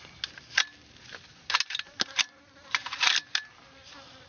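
A run of short metallic clicks and rattles from a bolt-action rifle being handled and its bolt worked to chamber a round; the bolt is not pushed fully closed.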